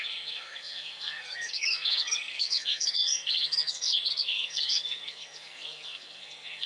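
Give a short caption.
Small birds chirping and twittering throughout.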